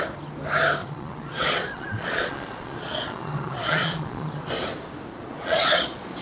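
Kitchen knife cutting through a thin rolled sheet of dough onto a wooden board: a run of short scraping strokes, roughly one a second.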